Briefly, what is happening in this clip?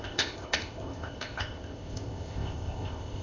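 Wooden spatula and small glass bowl knocking and clinking against a stainless steel frying pan as minced garlic and onion are scraped into melted butter: a few light knocks.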